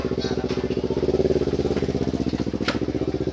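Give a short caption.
An engine running steadily with a fast, even pulse.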